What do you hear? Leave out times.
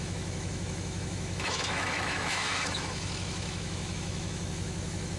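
An engine running at a steady idle.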